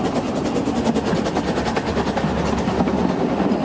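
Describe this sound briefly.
Narrow-gauge steam train running past.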